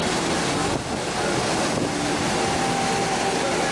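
Steady rushing of the FlowRider surf simulator's pumped sheet of water pouring over its padded slope, mixed with wind on the microphone.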